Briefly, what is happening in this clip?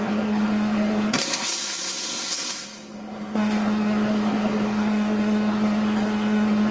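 Wire-feed (MIG) welder arc-welding steel.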